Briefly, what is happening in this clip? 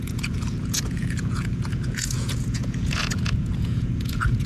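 Small crackles and clicks of grilled mantis shrimp shells being cracked and peeled by hand.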